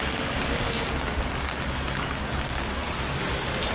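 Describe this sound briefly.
Urban street ambience: a steady low rumble of city noise with scattered light clicks and knocks.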